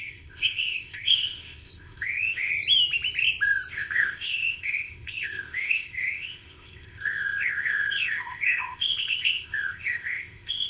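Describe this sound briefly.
Several birds singing and calling over one another in quick whistled notes that rise and fall, over a steady, high, fast-pulsing insect buzz.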